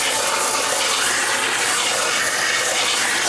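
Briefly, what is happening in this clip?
Benchtop belt sander running with a steady motor hum while a glued-up wooden bandsaw box is pressed against the belt, giving a gritty sanding hiss.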